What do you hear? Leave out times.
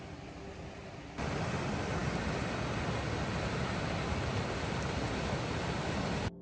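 River water rushing over rocks in rapids, a steady hiss and rumble that jumps in level at a few abrupt cuts.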